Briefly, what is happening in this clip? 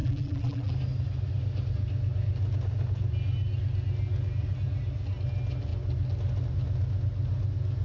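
Amtrak Dash 8-32BWH diesel-electric locomotive running under power, with its 12-cylinder GE diesel giving a loud, steady low drone.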